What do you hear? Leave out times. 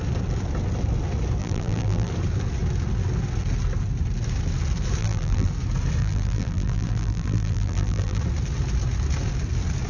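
Steady noise inside a car's cabin while driving in heavy rain on a wet road: engine, tyres on standing water and rain on the body and windscreen.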